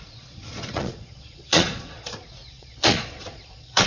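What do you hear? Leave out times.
Large knife chopping bamboo on a wooden board.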